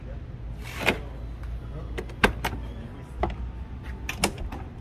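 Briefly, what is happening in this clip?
Clicks and knocks from a Mercedes G-Class door's handle, latch and locks, about a dozen spread through.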